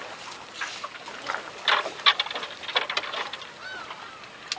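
Scattered sharp crinkles and clicks as bait and tackle are handled, with a short honking bird call about four seconds in.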